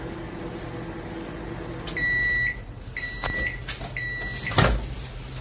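Samsung MG23K3513AK grill microwave oven running with a steady hum that stops about two seconds in, followed by three beeps signalling the end of cooking. A few clicks follow, then a loud clunk near the end as the door is opened.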